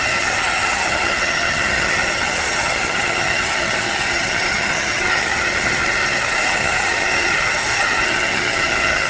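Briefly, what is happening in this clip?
Handheld Wonder Wand heat wand running steadily, its fan blowing hot air over wet acrylic paint.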